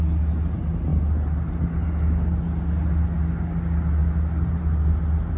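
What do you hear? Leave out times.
Steady low machinery hum holding one constant pitch, with a faint general outdoor hiss over it.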